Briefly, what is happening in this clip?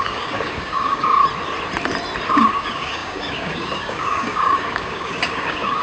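A wild animal's short call.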